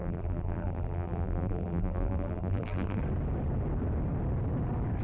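Motorcycle on the move: a loud, constant low rumble of wind buffeting the microphone, with the bike's engine running underneath.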